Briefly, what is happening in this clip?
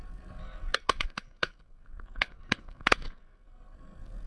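Snow geese honking and chattering steadily as a flock works overhead.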